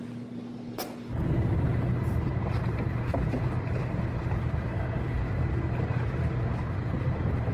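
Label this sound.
rag wiping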